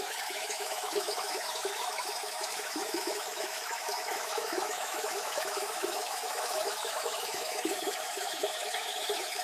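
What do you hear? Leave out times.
Steady splashing and bubbling of aquarium water churned by the tank's filter.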